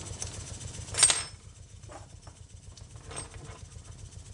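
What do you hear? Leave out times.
Small single-cylinder model guillotine steam engine running on steam with a fast, even beat.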